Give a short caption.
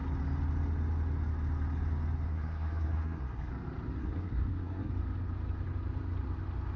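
Heavy truck's diesel engine running as the truck drives off, heard from the cab, its note rising and falling as it pulls away.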